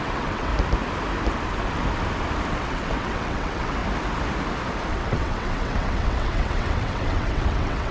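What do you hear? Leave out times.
Small sea waves lapping and washing on a sandy shore, a steady, even rush of noise.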